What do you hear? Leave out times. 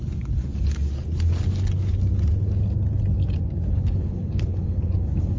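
Steady low road rumble inside a moving car's cabin, with close-up chewing and scattered mouth clicks from someone eating a soft sub sandwich.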